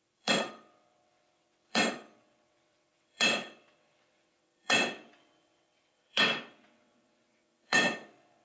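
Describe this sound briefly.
Hammer blows on a red-hot steel disc lying on a swage block, dishing it into a cup.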